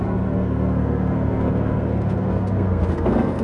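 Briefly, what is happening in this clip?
Steady engine hum and road noise heard from inside a moving vehicle, with the engine's tone shifting a couple of times.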